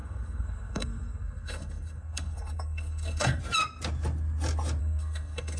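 Plastic and metal dashboard parts of a car's instrument cluster being handled: scattered small clicks and knocks, with one short squeak about three and a half seconds in.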